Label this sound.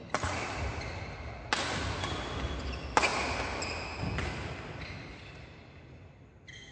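badminton racket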